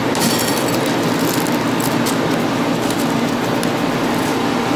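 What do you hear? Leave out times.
Steady hum of kitchen appliances, with occasional light clicks and taps from handling utensils and toppings.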